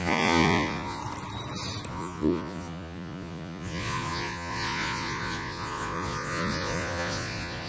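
Water poured from a steel vessel into a plastic jar of chopped winged beans, filling it to cover the pieces: a loud gush about half a second in, then a softer, steady pouring.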